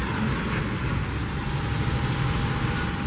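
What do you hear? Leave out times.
Federal Signal 2001-DC rotating outdoor warning siren sounding a test.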